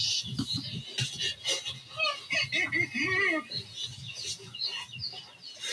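Young white rhinos making faint, short, high squeaking calls, several arched squeaks between about two and three and a half seconds in, as they look for food. Played back through a video call's audio.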